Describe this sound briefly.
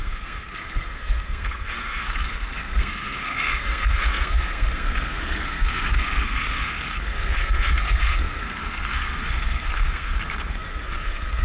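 Skis sliding and carving on a groomed snow piste.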